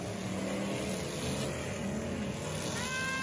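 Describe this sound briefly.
Demolition derby cars' engines running and revving together.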